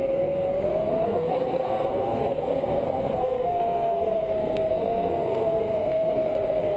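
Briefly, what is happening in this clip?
Wind rushing hard over the microphone of an action camera on a pole during a tandem paraglider flight, with a steady hum through it that wavers slowly in pitch.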